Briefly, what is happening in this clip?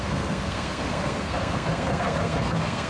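Heavy diesel earthmoving machinery running: a Kobelco SK200 crawler excavator working beside a dump truck.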